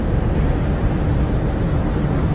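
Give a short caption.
City street ambience: a steady rumble of road traffic, with the hum of passing vehicle engines rising and falling.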